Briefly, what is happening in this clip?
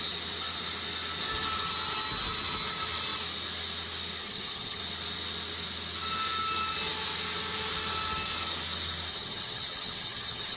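Band saw running steadily while its blade rips a thin tree branch lengthwise.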